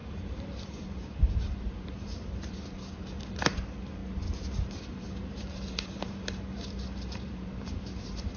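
A4 paper being folded and creased by hand: faint rustling with scattered sharp crinkles, the crispest a little before halfway through.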